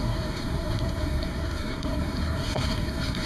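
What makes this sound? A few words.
handling noise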